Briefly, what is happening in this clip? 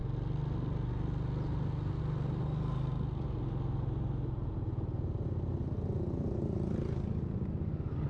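Small engine running steadily under way.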